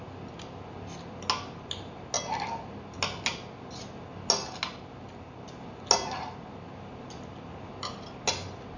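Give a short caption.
Metal fork and knife clinking and scraping against a dinner plate while eating.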